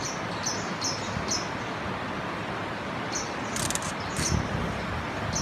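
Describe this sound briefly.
Birds chirping in runs of short, high chips, with a few sharper, louder calls scattered through, over a steady background hiss.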